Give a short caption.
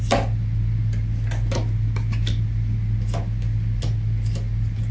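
Tarot cards being laid down and nudged into place on a wooden table, making faint, irregularly spaced light clicks and taps over a steady low electrical hum.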